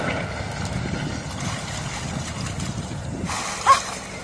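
Wind buffeting the microphone over river water, with swimmers' splashing, and a brief high yelp from a person about four seconds in.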